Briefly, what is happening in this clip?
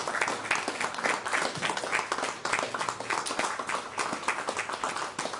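Audience applauding in a meeting room.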